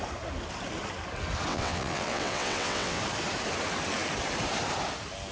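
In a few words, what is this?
ocean waves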